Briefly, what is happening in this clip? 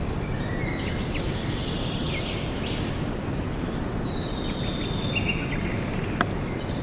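Several small birds chirping and trilling at once, over a steady outdoor hiss.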